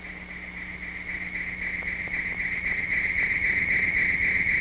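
Steady high-pitched insect chirring that grows gradually louder, over a faint low hum.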